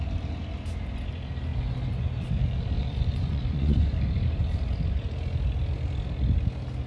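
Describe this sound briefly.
Steady low mechanical rumble with a few held pitched tones in it.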